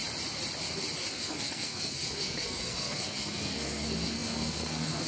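Steady outdoor street noise with a low engine hum that grows stronger in the second half.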